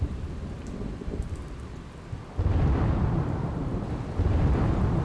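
Thunder rumbling over rain: a deep rumble that swells sharply about two seconds in and again near the end.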